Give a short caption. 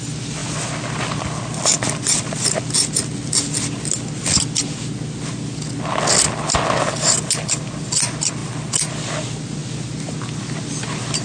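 Haircutting scissors snipping close to the microphone.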